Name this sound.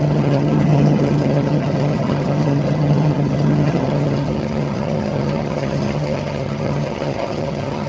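thunder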